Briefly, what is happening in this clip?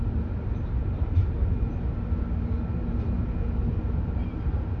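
JR 205 series electric train heard from inside the passenger car while running along the line: a steady rumble of wheels on rail with a constant hum, and a few sharp clacks over rail joints.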